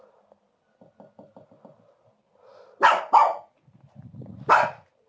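Small dog barking sharply: two quick barks about two and a half seconds in and a third a second and a half later, with a low rumble just before the last one.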